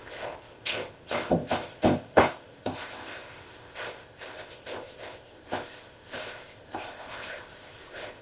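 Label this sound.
mixing bowl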